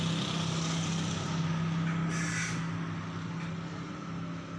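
An engine idling with a steady low hum, with a short hiss about two seconds in.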